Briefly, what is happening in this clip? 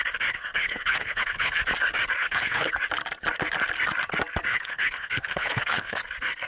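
A dog panting hard right at the microphone as it runs, with rustling and knocks from leaf litter and sticks underfoot.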